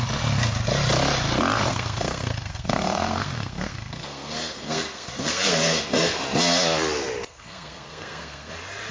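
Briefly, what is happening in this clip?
Off-road dirt bikes passing one after another on a dirt trail, their engines revving up and down as each rider goes by, one after another through the whole stretch.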